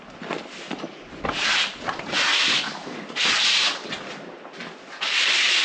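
A long-handled bristle broom sweeping a dusty floor in separate scraping strokes, about one a second, the last stroke the longest, near the end.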